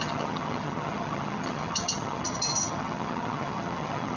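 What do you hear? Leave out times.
Metal tool parts clinking and clattering a few times as they are handled.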